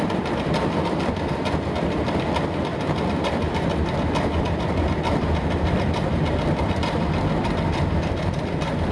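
Many small hand drums, carried on straps, beaten together by a marching troupe in a dense, continuous rumble of overlapping strokes.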